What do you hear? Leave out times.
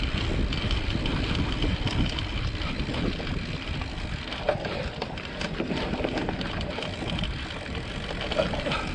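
Mountain bike ridden over a rough trail: tyres rumbling on the ground and the bike rattling and clicking over bumps, with wind buffeting the microphone.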